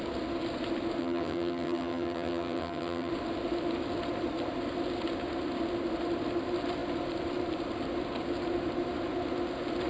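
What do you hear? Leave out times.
A steady mechanical hum that holds one constant pitch.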